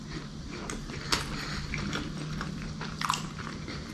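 A person chewing food, quiet wet mouth clicks and smacks, with a sharper click about a second in and another near the end.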